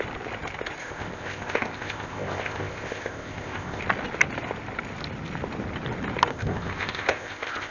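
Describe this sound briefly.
Bicycle riding over a rough, grassy forest track: a steady, uneven rumble of tyres on the ground, with frequent knocks and rattles from the bike over bumps.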